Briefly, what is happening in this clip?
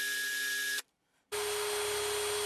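Electric drill running steadily in reverse, spinning the core wires while fine 36-gauge Ni80 wire is wrapped around them for a Clapton coil.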